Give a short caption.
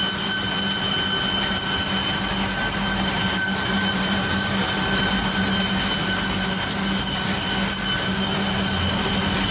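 Bamboo strip colour-sorting machine running steadily: a constant low hum with a few high, steady whining tones over continuous light rattling and clicking.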